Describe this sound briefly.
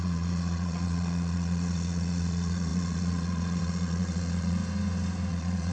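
Heavy diesel engine idling with a steady low hum.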